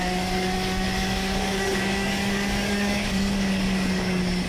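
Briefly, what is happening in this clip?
Triumph Street Triple 675R's 675 cc inline three-cylinder engine running under way. Its pitch climbs slowly with a few short breaks.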